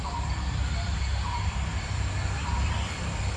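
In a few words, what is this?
animal call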